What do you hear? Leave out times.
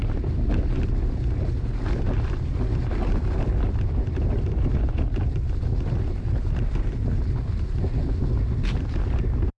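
Wind buffeting the microphone of a bike-mounted camera riding a gravel track in strong gusty wind: a steady, loud rush heavy in the lows.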